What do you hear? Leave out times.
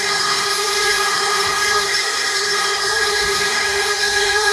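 DeWalt compact router on a Maker Made M2 hanging CNC's sled, running at speed while it cuts plywood: a steady high-pitched whine with several held tones and no breaks.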